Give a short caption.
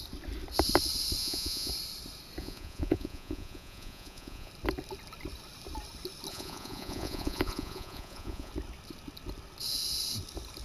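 Scuba regulator breathing underwater, heard through a camera housing.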